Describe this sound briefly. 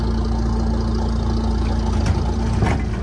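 A fishing trawler's diesel engine running steadily with a deep drone, the boat towing its bottom trawl net. The engine note shifts a couple of times, with a few sharp knocks.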